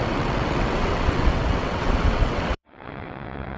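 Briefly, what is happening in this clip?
Fast, swollen water rushing over rocks and cascading down a stepped dam spillway: a steady, loud rush.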